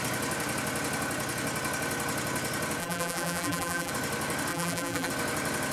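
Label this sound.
lawn mower engine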